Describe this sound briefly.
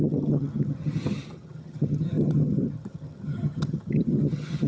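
Indistinct shouts and calls of footballers on the pitch, with scattered sharp thuds of a football being kicked on artificial turf.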